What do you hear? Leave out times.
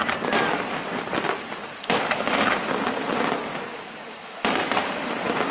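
Aerial firework shells bursting in a display.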